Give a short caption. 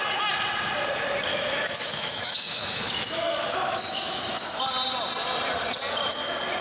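Basketball bouncing on a hardwood gym floor during play, with players' voices calling and talking throughout, echoing in the hall.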